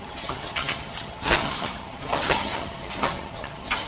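Roll-film bag packaging machine running, with sharp clacks and short hisses about once a second over a steady background noise.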